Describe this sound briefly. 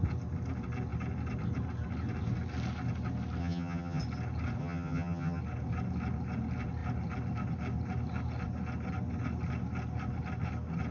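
Steady motor hum running without change.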